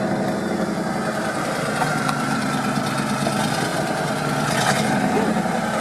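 GAZ-66 army truck's engine running steadily under load as the truck pushes slowly through swamp water and reeds.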